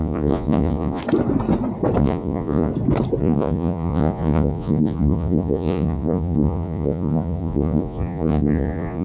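Mud pot bubbling, with thick irregular plops and gloops several times a second. Footsteps on a wooden boardwalk in the first few seconds.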